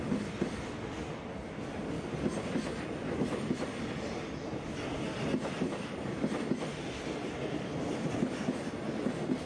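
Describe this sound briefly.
Freight train of container flat wagons rolling past, its wheels clattering over rail joints in repeated clicks.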